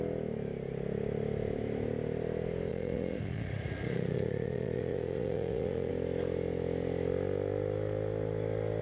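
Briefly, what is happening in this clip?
Motorcycle engine running under way.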